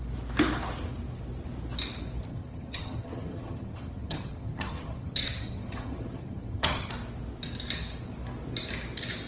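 Irregular light metallic clicks and taps, a dozen or so, as battery cable clips and wire ends are handled at the battery terminals. No engine is cranking or running.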